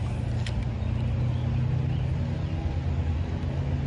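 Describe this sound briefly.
Creek water running over a shallow riffle: a steady low rush.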